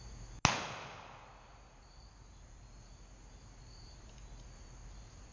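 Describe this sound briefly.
Two single gunshots fired from horseback during mounted shooting practice, each a sharp crack with a short ringing tail.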